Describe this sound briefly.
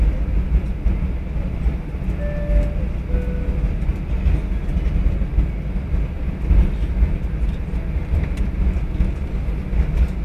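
Steady low rumble of an airliner cabin with the engines running ahead of takeoff.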